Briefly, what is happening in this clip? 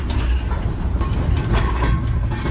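Vintage railway carriage rolling along the track, heard from its open end platform: a steady low rumble of the wheels with irregular clacks and rattles.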